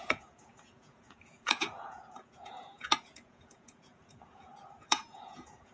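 Small screwdriver working screws out of a brass clock case's back plate: a few sharp, irregular metal clicks, about four strong ones, with fainter ticks between.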